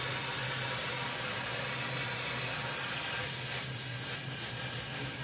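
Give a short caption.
Oxy-fuel gas cutting torch hissing steadily while it cuts through a steel pipe, with a steady low hum underneath.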